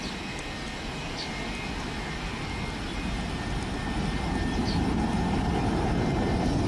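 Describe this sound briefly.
Airbus A330-300 jet engines at takeoff power as the airliner climbs away after liftoff.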